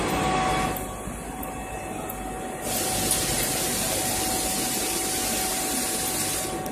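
Robotic TIG welding station working a circumferential seam on a stainless steel tank: steady machine noise with a constant whine. A louder hiss comes in about two and a half seconds in and stops near the end.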